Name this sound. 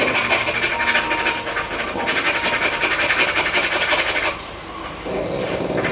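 pen on paper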